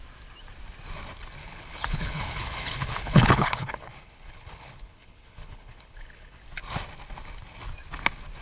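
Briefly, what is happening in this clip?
Light spinning rod and reel being cast and retrieved.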